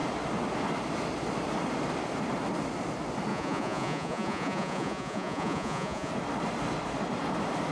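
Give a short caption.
EF210 electric locomotive and its freight train passing through a station, wheels clattering over the rail joints.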